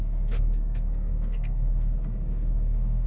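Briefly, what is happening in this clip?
Boat engine running steadily with an even low drone.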